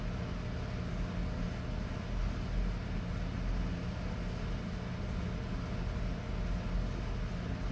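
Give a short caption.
Steady low mechanical hum, unbroken and even throughout.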